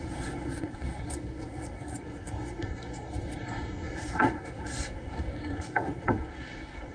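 Fingers pressing and smearing soft clay-soil mix onto the inside of a small glass tumbler: faint rubbing and scratching. One sharp tap about halfway through, then two lighter taps a moment later.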